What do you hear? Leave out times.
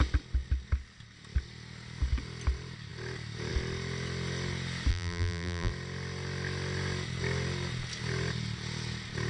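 Small 50cc youth ATV engine revving up and down as it is ridden hard over rough dirt trail, with frequent sharp knocks and rattles as the quad hits bumps. The engine drops off briefly a few times where the throttle is closed.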